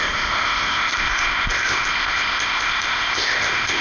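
A few scattered clicks of a computer keyboard and mouse over a steady low hiss of microphone room noise.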